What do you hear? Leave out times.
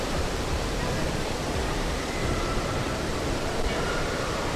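Steady indoor water park ambience: rushing, spraying water from the splash-pad fountains and water features mixed with a distant crowd of voices.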